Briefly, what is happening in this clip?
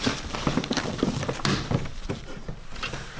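Sheets of paper being handled and swapped: irregular rustling, with knocks and taps on a wooden crate.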